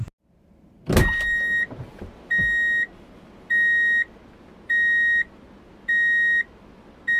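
A sharp click, then a heavy vehicle's reversing alarm beeping six times, one steady high tone about every second.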